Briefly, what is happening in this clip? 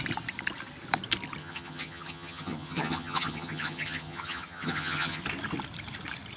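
Water splashing, trickling and dripping as hands wash peeled cucumbers in a metal basin of water and lift them out, with scattered short knocks and splashes at uneven intervals.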